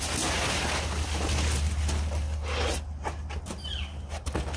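Plastic stretch wrap rustling and crinkling as it is pulled off a packaged laser engraving machine, for about three seconds. Then quieter, with a short high chirp and a single light tap near the end.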